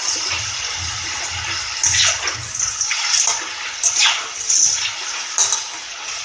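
Soaked green peas deep-frying in hot oil in a wok: a steady sizzle with several sharp pops and crackles, the loudest about five and a half seconds in. The popping comes from water still inside the peas spitting in the oil.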